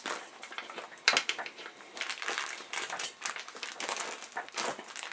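Leather cover of a motorcycle backrest being squeezed and worked by hand over the plastic insert inside it: irregular crinkling and rubbing noises, with one sharper tap about a second in.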